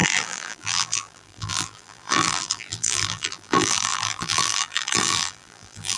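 A metal spoon scraping and stirring peanuts in their shells across a black iron griddle while they dry-roast, in a series of separate strokes about one a second, the shells rattling against the metal.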